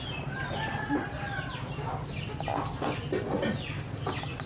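Birds calling in short falling chirps, several a second, over a low steady background hum.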